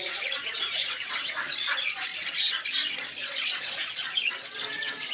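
Caged lovebirds and budgerigars chattering and squawking together, a dense, unbroken stream of short shrill calls.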